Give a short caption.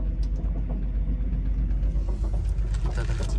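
Steady low rumble of the Caledonian Sleeper train, heard from inside a sleeper cabin.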